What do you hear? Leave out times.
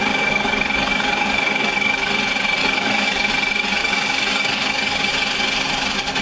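Half-inch bowl gouge taking a light pull cut across the foot of a spinning walnut bowl on a Powermatic 3520 wood lathe: a steady scraping hiss of shavings coming off, over the steady hum of the running machinery.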